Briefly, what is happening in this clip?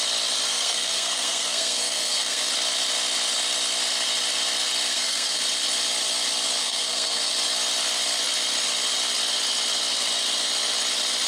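Two-stroke chainsaw on a chainsaw mill running steadily at full throttle at a constant pitch, ripping a slab from a solid oak log.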